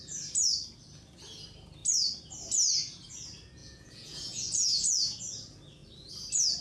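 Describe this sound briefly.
Female white-eye (pleci) calling noisily to a male.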